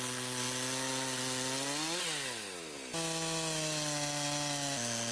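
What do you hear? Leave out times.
A Stihl chainsaw cuts slices through a wood burl, the engine working under load with its pitch rising and falling as the throttle is worked.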